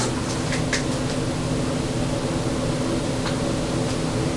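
Steady low droning hum, with a few faint clicks in the first second and a half and one more later on.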